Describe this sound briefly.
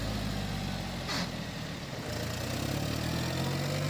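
Tractor engine running, its pitch rising and falling back in repeated swells as the throttle is opened and eased off several times.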